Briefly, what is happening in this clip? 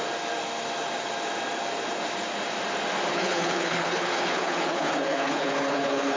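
A motor-driven fan running with a steady whir: a few steady whining tones over a rushing hiss.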